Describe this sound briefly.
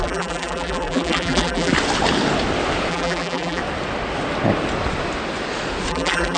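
Wind on the microphone over surf on a sandy beach, broken by scattered knocks and scrapes of a metal sand scoop digging in wet sand and a few dull thumps as a boot treads the hole back in.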